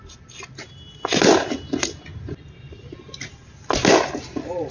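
Cricket bat striking the ball twice, sharp wooden cracks about one and a half seconds in and again about four seconds in, with a fainter knock shortly after the first.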